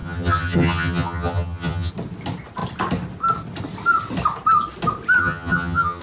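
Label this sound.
puppy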